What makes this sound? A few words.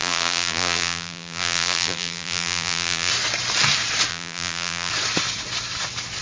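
plastic bag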